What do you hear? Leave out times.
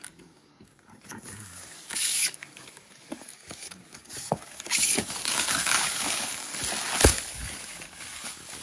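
A utility knife scraping along packing tape on cardboard, with scattered scrapes and taps as the box is opened.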